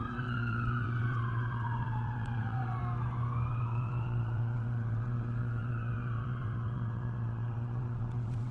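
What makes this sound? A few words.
siren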